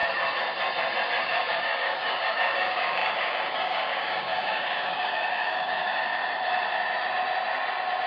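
Steady hiss and whir of HO-scale model trains running slowly on the layout, with faint clatter.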